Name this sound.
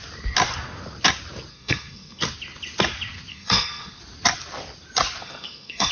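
chopping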